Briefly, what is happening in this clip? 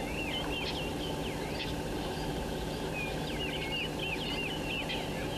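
Many birds chirping and calling together: a dense, continuous run of short, high chirps.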